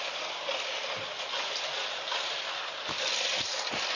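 Battery-powered toy race-car track running: small plastic cars rattling and clattering along the plastic track, with scattered clicks and a few short knocks near the end.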